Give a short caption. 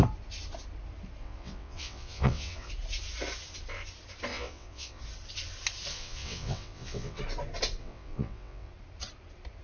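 Opening pick and thin metal pry tool clicking and scraping along the edge of an HTC U Play's glued back cover as it is pried away from the frame.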